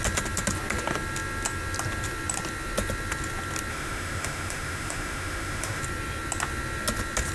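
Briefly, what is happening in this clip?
Computer keyboard typing, heard faintly.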